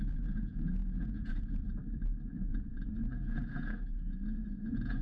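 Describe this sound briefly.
A BMW E46 Compact rally car's engine, heard from inside the cabin, revving up and falling back again and again through gear changes while the car is driven hard on gravel. Sharp clatter comes through often, typical of stones thrown up against the car's underside.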